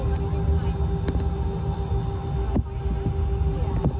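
Cabin noise inside an Airbus A319 moving on the ground: a steady low rumble from the engines and airframe with a constant hum over it, and a couple of sharp knocks about a second in and near three seconds.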